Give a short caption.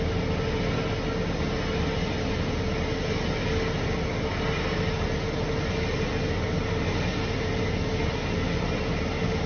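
Steady hiss and hum of a TIG welding arc running on a 2-inch pipe test coupon, with a constant mid-pitched drone underneath.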